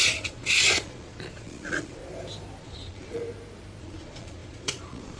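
Stiff paper cards and cardboard packaging handled. Two short scraping rustles come about a third of a second and half a second in, then only faint scuffs of card against fingers.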